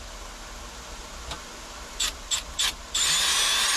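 Cordless drill running under load, starting about three seconds in after a few light clicks; its motor whine rises in pitch and holds steady near the end as it drives the fastener home.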